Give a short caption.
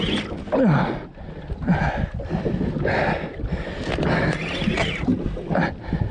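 An angler straining against a big fish on a spinning reel: heavy breathing and gasps, with several short grunts that drop in pitch.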